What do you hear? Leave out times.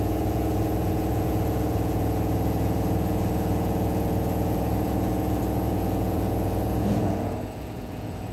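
CNC vertical machining centre milling a steel block, a steady machine whine of several fixed tones from the cutter and spindle.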